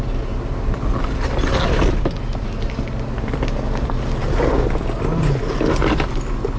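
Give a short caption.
Jeep Wrangler Rubicon's 3.6-litre V6 running low and steady while crawling down a rocky trail. The tyres roll over loose rock, with irregular knocks and rattles throughout.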